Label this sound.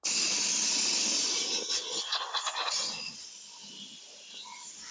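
compressed air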